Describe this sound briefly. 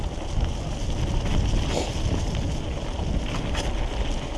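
Wind buffeting the microphone over the low rumble of a mountain bike rolling down a muddy, rutted trail, with a few sharp clicks and knocks scattered through it.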